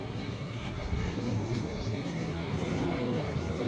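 Steady wind noise rumbling on the microphone in an open garden, with faint high bird chirps repeating above it.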